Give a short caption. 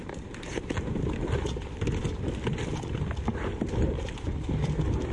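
Ghillie suit strands scraping and rustling against the head-mounted camera, with shuffling and crunching on rubble, and scattered sharp clicks and knocks throughout.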